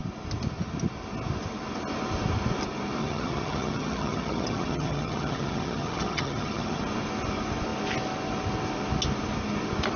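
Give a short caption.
A steady mechanical hum with a thin high tone in it, and a few scattered light clicks as the rear drum-brake shoes and springs are handled.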